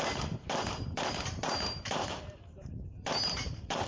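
Semi-automatic pistol fired in quick strings: five shots about half a second apart, a pause of about a second, then two more. Several hits on the falling steel plates ring with a short, high metallic ping.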